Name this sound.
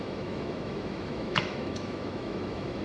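stroller wheel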